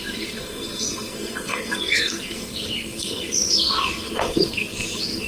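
Several birds calling together in a busy chorus of short chirps and downward-sliding whistles, with one short sharp click about four seconds in.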